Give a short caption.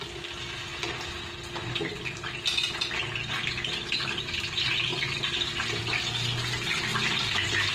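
Hot cooking oil sizzling in a frying pan as pieces of snakehead fish (dalag) are put in with tongs.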